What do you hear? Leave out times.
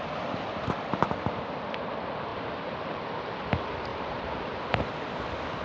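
River water rushing steadily over shallow rapids and stones, with a few short sharp clicks scattered through it.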